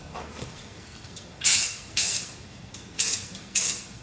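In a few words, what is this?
spray paint can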